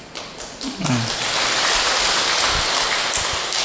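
Audience applause, starting about a second in just after a brief spoken "à" and continuing steadily.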